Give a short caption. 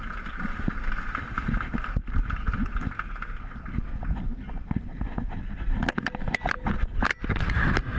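Crowd chatter with a low rumble picked up by a GoPro worn on a dog's harness.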